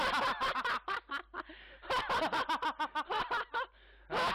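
Men laughing loudly and heartily, in choppy bursts mixed with excited talk.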